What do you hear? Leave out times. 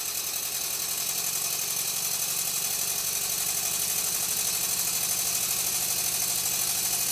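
Stuart Twin Victoria twin-cylinder horizontal model mill engine running fast and smoothly, with a rapid hiss of exhaust and a mechanical clatter.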